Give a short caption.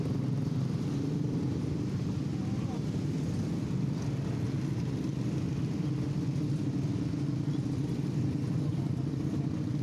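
Steady engine drone of slow, crowded traffic: many motorcycles moving at low speed around the vehicle carrying the microphone, its pitch holding constant throughout.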